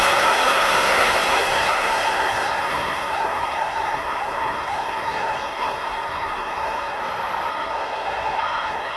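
A train rolling past on the track, the wheels running on the rails with a faint ringing tone. It slowly fades as the train moves away.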